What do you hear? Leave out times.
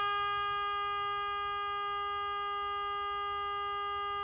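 Chevy 3500 tow truck's horn blasting as its custom-built alarm is triggered.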